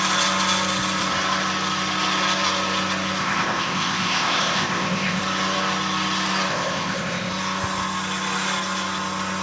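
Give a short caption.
Homemade CNC router running a job: the spindle motor turns a 1.5 mm HSS bit through 6 mm Depron foam while stepper motors drive the gantry, giving a steady hum and whine with a high hiss.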